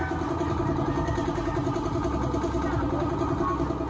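A small engine or motor running steadily at an even speed, a level hum with a fast, even pulse.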